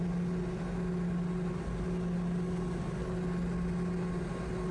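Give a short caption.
Boeing 717-200's rear-mounted Rolls-Royce BR715 turbofan engine running at low taxi power, heard from inside the cabin right beside the nacelle: a steady drone with a low hum that swells and dips slightly.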